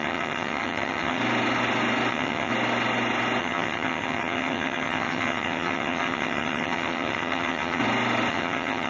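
A steady mechanical hum and whir that holds an even level throughout, with no change in pitch.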